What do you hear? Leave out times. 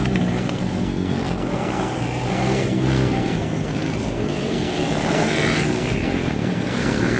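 Small street motorcycles running and revving along the road, the engine pitch rising and falling several times as the riders open and close the throttle.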